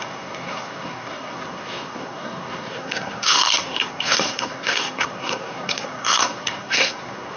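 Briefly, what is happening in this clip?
A person biting and chewing crunchy food: crisp crunches and chewing at irregular intervals.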